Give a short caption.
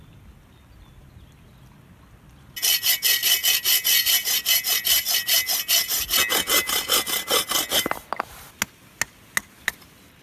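A small hand saw cutting through a wooden stick.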